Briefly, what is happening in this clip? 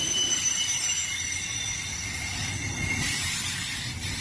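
Double-stack intermodal train's steel-wheeled well cars rolling past close by, with a steady low rumble. The wheels keep up a high-pitched squeal against the rails as the cars round a curve.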